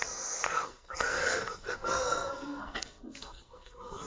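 Breathy vocal noise from a person close to the microphone: loud, airy breathing or murmuring without clear words.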